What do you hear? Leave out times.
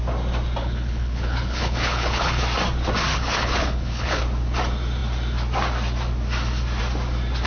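Irregular rubbing and scraping of hands and a rag working over an unplugged bench-mounted electric motor and its abrasive wheel, with a few light knocks.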